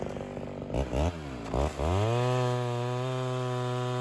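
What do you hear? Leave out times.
Ported Homelite Super XL Auto two-stroke chainsaw cutting firewood rounds.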